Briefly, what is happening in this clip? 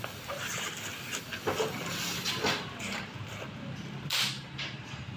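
Scattered metallic clicks and knocks from hand tools as a T-handle socket wrench is worked on the diesel engine's crankshaft pulley bolt.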